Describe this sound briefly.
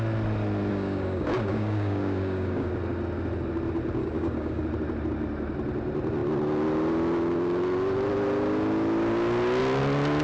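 A vehicle's engine running under way, its pitch climbing as it pulls and sinking as it eases off.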